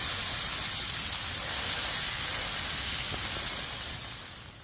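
Halved baguette sizzling as it toasts in a hot nonstick frying pan: a steady hiss that fades out about four and a half seconds in.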